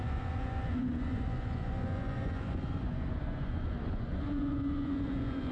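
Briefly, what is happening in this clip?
2008 Honda CBR1000RR Fireblade's inline-four engine pulling hard while riding, its pitch climbing and dropping again and again with throttle and gear changes, over a heavy rush of wind noise.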